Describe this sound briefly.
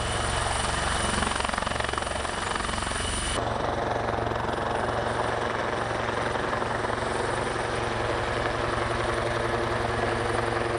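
Military helicopter running loud and steady, turbine and rotor noise together.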